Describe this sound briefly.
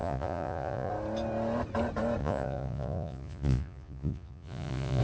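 Off-road vehicle engines revving as they work through deep mud.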